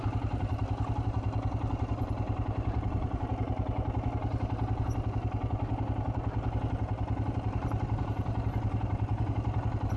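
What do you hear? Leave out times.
Royal Enfield Himalayan's 411 cc air-cooled single-cylinder engine running steadily at low revs with an even, fast pulse, the pitch holding level throughout, as the bike descends a steep slope.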